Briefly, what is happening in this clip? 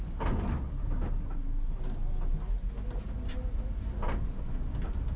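Iveco Crossway city bus heard from inside its cabin at the front: the engine runs with a steady low drone while the bus drives on wet road.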